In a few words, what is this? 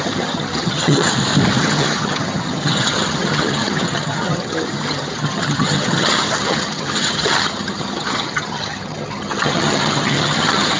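wind and water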